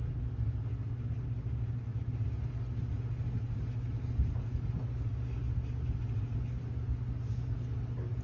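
A steady low hum and rumble throughout, at an even level.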